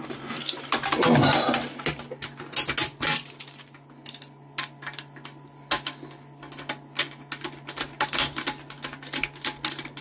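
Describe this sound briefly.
Irregular clicks and metallic taps of a screwdriver and screws working on a sheet-metal amplifier lid as it is fitted and screwed down, some in quick clusters. A steady low hum runs underneath.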